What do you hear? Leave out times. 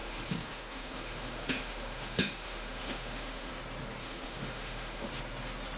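Eating at a table: forks clinking and scraping on plates.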